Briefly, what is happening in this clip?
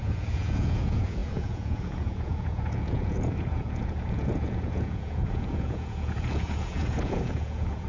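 Road and wind noise of a moving road vehicle, heard from on board: a steady, heavy low rumble with wind on the microphone, and two brief louder rushes later on.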